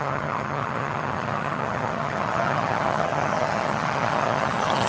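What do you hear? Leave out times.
Steady city traffic and road noise heard from a moving bicycle.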